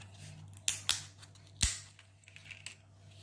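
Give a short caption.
Irregular sharp clicks and snaps of hard 3D-printed plastic parts being handled, twisted and pressed together by hand.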